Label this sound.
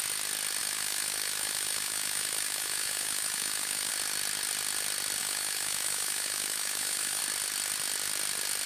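impact wrench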